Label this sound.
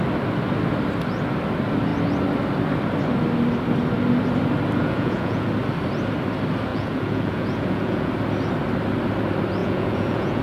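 traffic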